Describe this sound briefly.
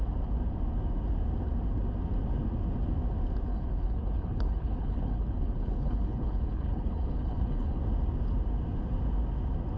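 Steady low rumble of a vehicle driving on a gravel road, tyre and engine noise heard from inside the cabin, with a few faint ticks.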